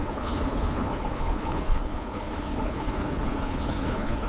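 Distant low rumble of an approaching freight train led by a GE AC44C6M diesel locomotive.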